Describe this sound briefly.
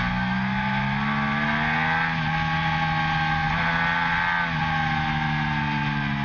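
Triumph Daytona 675's three-cylinder engine at track speed. Its pitch rises and falls repeatedly as it accelerates out of corners and backs off into them.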